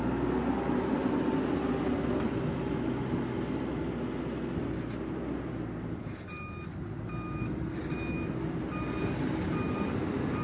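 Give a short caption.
Cat 432F backhoe loader's diesel engine running under load while it pushes soil, its pitch rising and falling several times as it works.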